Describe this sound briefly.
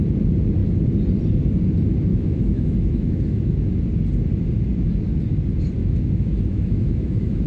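Cabin noise inside a Boeing 737-800 on approach: a steady low rumble of engines and airflow heard through the fuselage, holding even throughout.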